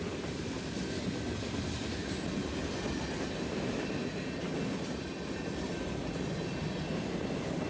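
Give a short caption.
Freight train cars rolling past on the rails: a steady rumble and clatter of steel wheels on track, with a faint high-pitched squeal of wheels.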